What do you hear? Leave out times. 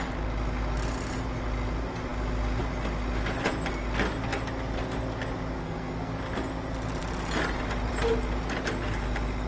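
Steady engine sound of a heavy vehicle running.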